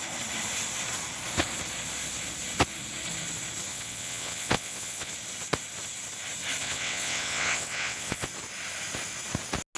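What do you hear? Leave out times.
Gas welding torch flame hissing steadily as brass filler rod is melted onto a steel pipe, with a few sharp pops scattered through it.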